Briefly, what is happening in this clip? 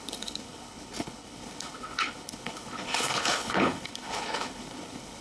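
Handling noise from a hot glue gun and wooden slices: a few faint clicks.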